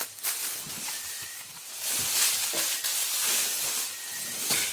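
Plastic packaging rustling and crinkling as wrapped items are lifted and moved, with a few sharp clicks.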